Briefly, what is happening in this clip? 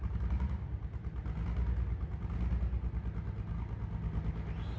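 White farm tractor's engine just after a hard cold start on ether, running loud and uneven, its speed rising and falling as it settles.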